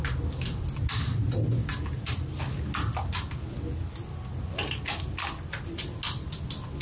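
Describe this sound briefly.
Silicone spatula mashing softened butter and eggs in a ceramic bowl.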